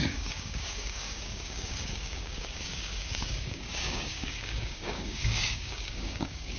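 A young calf sniffing at straw right by the microphone: hissing puffs of breath through its nose over rustling dry straw, with a couple of louder puffs past the middle.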